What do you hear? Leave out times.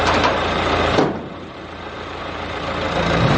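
John Deere loader tractor's diesel engine running steadily while the loader handles a seed box.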